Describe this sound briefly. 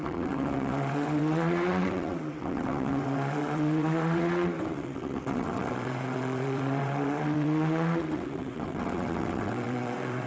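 Nissan GT-R engine run at full throttle on a chassis dynamometer, pulling up through the gears: the pitch climbs and drops at four quick shifts.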